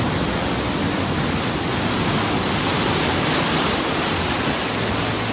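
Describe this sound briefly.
Ocean surf breaking and churning against a rocky shore.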